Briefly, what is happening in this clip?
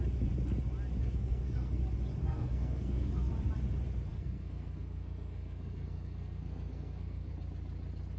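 Sailboat's engine running with a steady low drone.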